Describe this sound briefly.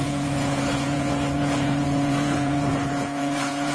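Vac-Tron vacuum excavator running steadily with a low hum, its suction hose drawing water and mud out of a catch basin.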